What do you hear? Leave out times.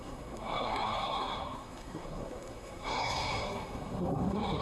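Ambient film soundtrack of airy noise swells.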